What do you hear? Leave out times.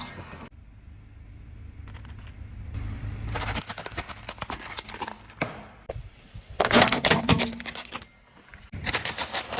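A car tyre rolling over and crushing one row of objects after another, plastic toys and drink bottles among them.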